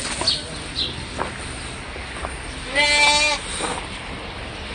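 A four-month-old lamb bleats once, about three seconds in, with a call of a little over half a second. A few faint clicks come from the flock.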